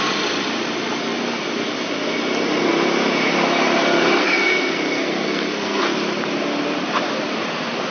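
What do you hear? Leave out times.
A motor vehicle passing.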